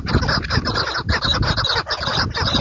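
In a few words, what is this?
chukar partridge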